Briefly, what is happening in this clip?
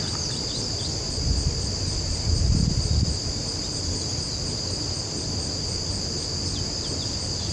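Insects buzzing steadily.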